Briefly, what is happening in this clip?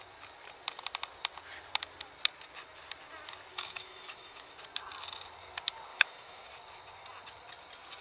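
Steady high-pitched insect trill, like a cricket, over outdoor forest ambience.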